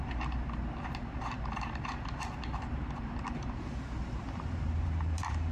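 Light metallic clicks and taps, irregular and a few a second, as the small supplied tool tightens the metal clamp brackets of bicycle mirrors on the handlebars, with one sharper click near the end. A low hum comes in about four and a half seconds in.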